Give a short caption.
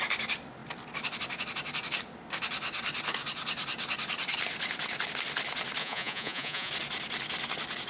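Sandpaper rubbed by hand over a new wooden knife handle scale. A few short rubs come first.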